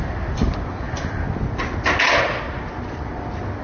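Wind rumbling on the microphone over footsteps on rubble, with a short scraping rattle about two seconds in.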